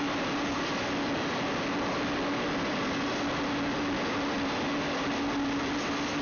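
Double-stack intermodal freight cars of a BNSF Z train rolling past on the rails: a steady, loud wheel-and-rail rumble with a constant low hum.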